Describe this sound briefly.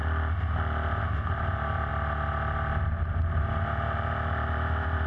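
Formula Vee race car's air-cooled Volkswagen flat-four engine running hard at racing speed, with wind noise in the open cockpit.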